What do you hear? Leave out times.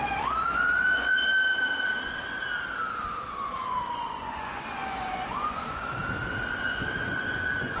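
UK ambulance siren on a slow wail, each sweep climbing quickly, holding briefly.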